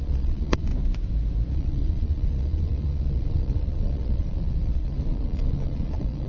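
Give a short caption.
Steady low rumble of a car's engine and tyres heard from inside the moving car's cabin.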